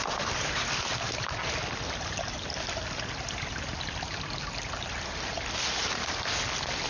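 A small stream trickling steadily, with a few short scuffing noises about half a second in and again near the end.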